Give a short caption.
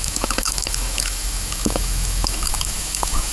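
Inaudible ASMR whispering close to the microphone: wet lip and mouth clicks and breathy puffs with no clear words, clicking irregularly throughout.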